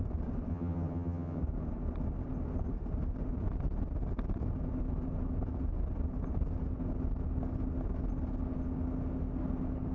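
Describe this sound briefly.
Road and engine noise of a moving vehicle heard from inside the cabin.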